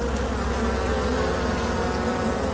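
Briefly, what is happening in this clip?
Honeybees buzzing in an open hive: a steady hum of many bees.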